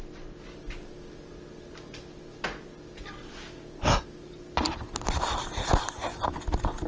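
Camera handled right at the microphone: fingers rubbing and bumping against the camera body, with one sharp knock, starting about four and a half seconds in. Before it, a few faint clicks and a short breath close to the microphone.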